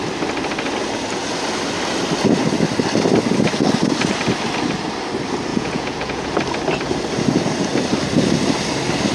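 Wind buffeting the microphone in uneven gusts, over the wash of water along a sailboat under way.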